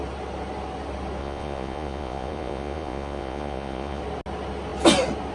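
A man's loud fake sneeze about four and a half seconds in, one sharp burst that falls in pitch, over a steady low background hum.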